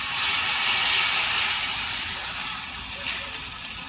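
Cooking spray and pancake batter sizzling on a hot griddle. The steady hiss starts suddenly just after the beginning and eases slightly near the end.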